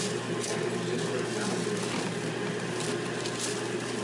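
Scattered short rustles and light taps, about six or seven, as a kitten pounces on and wrestles a feather wand toy on a terry towel, over a steady low background hum.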